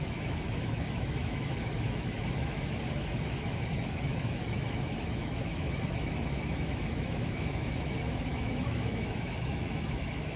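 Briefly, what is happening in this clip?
Airbus A320-family jet airliner's engines running at taxi idle as the aircraft rolls slowly in to its parking stand: a steady low rumble with a faint high-pitched whine over it.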